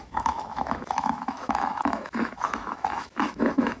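Close-miked chewing of a mouthful of a coconut-flake-coated snack: irregular crunches and wet mouth clicks, with a sharp crunch just at the start.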